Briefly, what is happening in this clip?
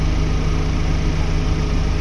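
A vehicle engine idling steadily, a low even hum.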